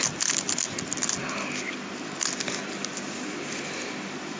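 Magnetic 3x3 speedcube, a Valk 3 Power M, being turned fast by hand: a rapid run of plastic clicks as the layers snap round during the first second and a half, then scattered single turns.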